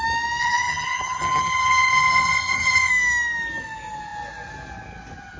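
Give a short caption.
Fire engine siren in a slow wail.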